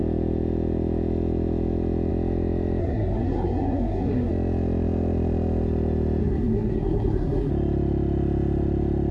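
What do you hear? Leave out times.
Honda CRF230F's air-cooled single-cylinder four-stroke engine running under way as the dirt bike is ridden.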